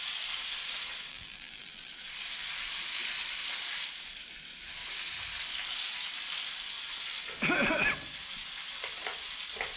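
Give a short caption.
Food sizzling steadily in hot oil in a frying pan, with a few sharp knocks.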